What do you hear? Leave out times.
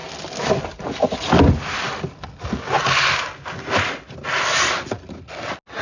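Plastic shrink-wrap crinkling and tearing as it is pulled off a cardboard box, with scrapes and taps against the cardboard.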